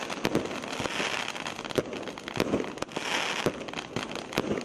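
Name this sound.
fireworks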